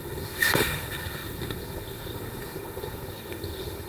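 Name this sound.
click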